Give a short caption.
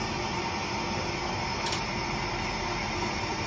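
Harbor Freight hand-held propane torch burning with a steady hiss, its flame heating aluminum pieces to brazing temperature.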